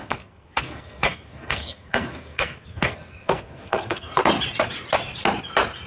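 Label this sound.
meat pounding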